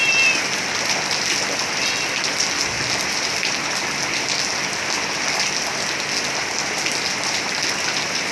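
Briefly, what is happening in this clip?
Heavy rain falling steadily, a dense hiss with individual drops ticking.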